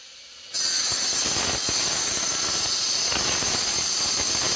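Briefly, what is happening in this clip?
Stihl battery-powered cut-off saw with a 9-inch diamond blade wet-cutting a stone paving flag, a loud, steady, high-pitched cutting squeal.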